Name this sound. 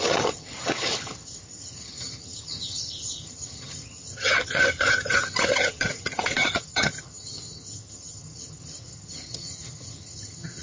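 cookware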